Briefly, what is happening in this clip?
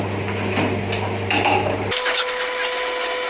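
Irregular metal clicks and clinks from a milling machine's knee-elevating crank handle being worked to raise the knee, over a steady low hum.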